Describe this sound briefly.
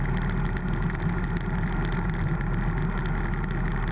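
Harley-Davidson motorcycle's V-twin engine running steadily while cruising at a constant speed, loud and unchanging throughout.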